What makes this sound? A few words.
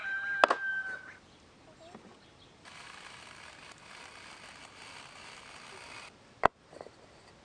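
chainsaw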